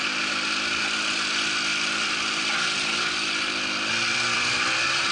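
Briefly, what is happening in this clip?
Quad bike engine running steadily while riding along a rough track.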